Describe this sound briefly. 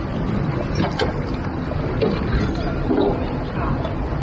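Steady low rumble of wind and water around a small aluminum boat.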